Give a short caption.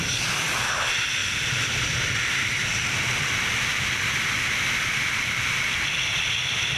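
Loud, steady rush of freefall wind buffeting a skydiver's helmet-camera microphone.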